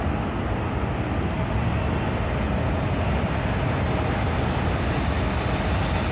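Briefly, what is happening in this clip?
Boeing 747-8 jet airliner landing.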